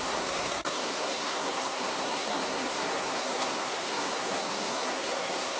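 Small waterfall rushing steadily: an even hiss of falling water, with a brief break just under a second in.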